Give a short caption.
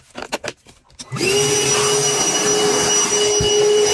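Irregular knocks, clicks and clatter of boiler parts and tools being handled.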